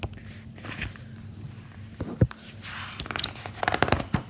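Paper pages of a large picture book being handled and flipped over: faint rustling and flapping of the sheets, with light taps and one sharper knock about halfway through.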